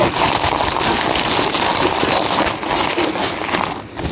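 Plastic packets and the clear plastic pouch of a small first aid kit crinkling and rustling as they are handled, with scattered small clicks. There is a brief lull about four seconds in.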